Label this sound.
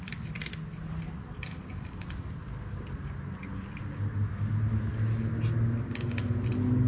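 vehicle engine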